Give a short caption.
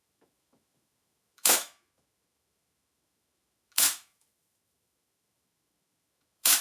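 Airsoft H&K USP pistol firing single shots.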